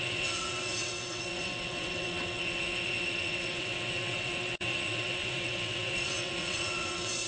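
Table saw with a 10-inch, 40-tooth blade running steadily, cutting through hard maple twice: once about half a second in and again about six seconds in, each cut lasting a second or so. The sound drops out for an instant near the middle.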